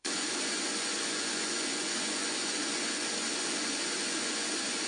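Pink noise test signal played loud through a Diamond Audio Pro 6.5-inch motorcycle speaker for a sound pressure level measurement: a steady, even hiss that switches on abruptly just after the start and holds at a constant level.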